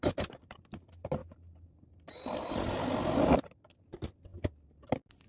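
Cordless drill with a paddle bit running for about a second and a half, boring through the thin wall of a plastic storage bin, with scattered clicks and knocks of the plastic bin being handled before and after.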